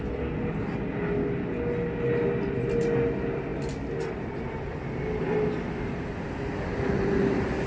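Twin-engine widebody jet airliner passing low overhead: a steady rumbling roar with a droning hum that wavers in pitch.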